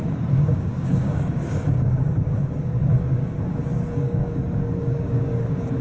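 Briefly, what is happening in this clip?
South Shore Line electric commuter train running along the track, heard from the front cab: a steady rumble of wheels on rail with an occasional click.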